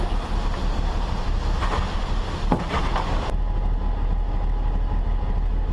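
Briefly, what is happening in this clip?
Heavy diesel truck running, with dense road and wind noise and a few knocks.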